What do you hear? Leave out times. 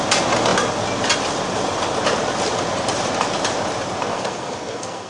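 Truck-mounted loader crane running, its engine and hydraulics making a steady mechanical rumble while a tree's root ball is lowered on it, with scattered knocks and clanks.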